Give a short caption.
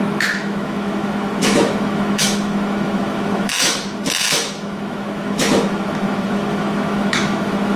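MIG welder laying short tack welds along a butt-welded patch panel in car body sheet metal.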